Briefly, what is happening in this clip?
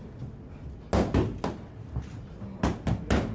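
Boxing gloves smacking focus mitts in a pad-work session.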